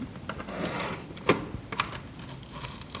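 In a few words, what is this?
onion peeler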